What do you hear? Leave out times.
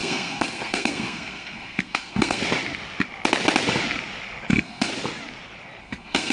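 Fireworks going off: about a dozen sharp bangs from shells bursting overhead, at uneven intervals, some in quick pairs and clusters, with crackling between the reports.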